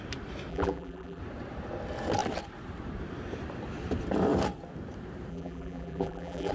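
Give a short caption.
A Razor e-bike being taken up wooden stairs.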